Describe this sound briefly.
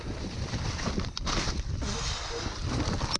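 Mountain bike ridden along a muddy, leaf-covered woodland trail: steady wind noise on the camera microphone over the rumble of tyres on the dirt, with a few brief knocks from the bike.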